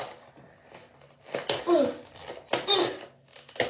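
A small cardboard package being picked and pulled at by hand, with a few sharp clicks and light rustling: a box that is hard to get open. Two short vocal sounds from a child come about midway, as if from effort.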